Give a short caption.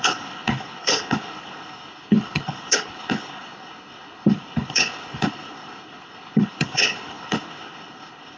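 Key presses and clicks on a MacBook Pro's keyboard and trackpad.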